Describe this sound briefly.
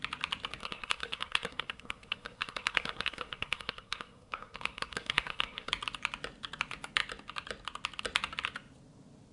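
Continuous typing on a KBD67 Lite mechanical keyboard fitted with lubed Bolsa Supply Corsa tactile switches (nylon housing, POM stem), an FR4 plate and PBT keycaps: a dense run of key clacks.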